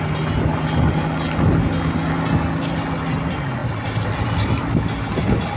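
A car driving: steady engine hum and road noise with wind on the microphone. The engine note drops to a lower pitch about two-thirds of the way through.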